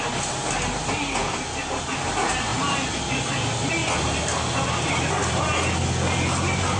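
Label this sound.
school bus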